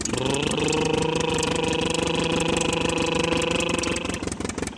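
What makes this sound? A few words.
engine sound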